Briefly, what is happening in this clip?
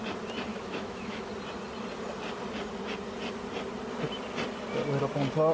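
A mass of Russian honeybees, just shaken from their package into an open hive box, buzzing in a steady hum.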